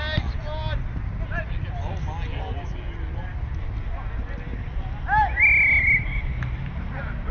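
Players shouting during an outdoor football match, over a steady low rumble of wind on the microphone. One loud, high call rings out about five and a half seconds in.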